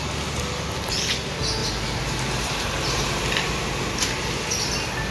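Steady low hum of a machine or engine, with short high bird chirps breaking in irregularly about six times.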